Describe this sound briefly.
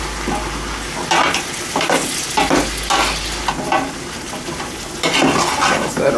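Green beans sautéing in garlic bacon butter sauce in a large aluminium pot, with a steady sizzle. A utensil tossing them clicks and scrapes against the pot at irregular moments.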